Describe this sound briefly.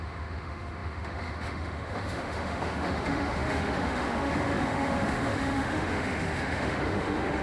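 ALCo RSD16 diesel-electric locomotive drawing near and passing.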